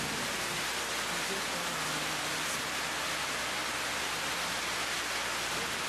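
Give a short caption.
Heavy monsoon rain pouring down onto open water, a dense steady hiss.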